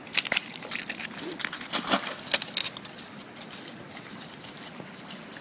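Footsteps crunching and clicking over thin creek ice and loose shale slabs: a cluster of sharp crunches from about half a second in, then fainter scattered steps.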